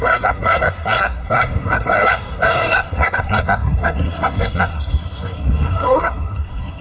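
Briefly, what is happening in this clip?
Canada geese honking.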